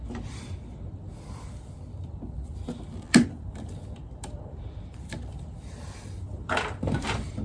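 Small handling noises of cable conductors and a hand tool at a plastic ceiling rose: faint rustling, one sharp click about three seconds in, and a few more clicks near the end.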